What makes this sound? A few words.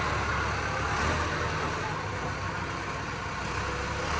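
tractor engine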